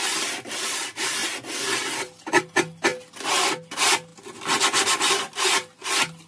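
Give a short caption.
Sandpaper rubbed by hand along the edge of a wooden shelf, smoothing the edge left by chiselling off its front lip.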